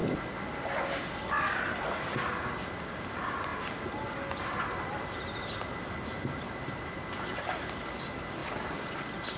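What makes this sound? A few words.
insect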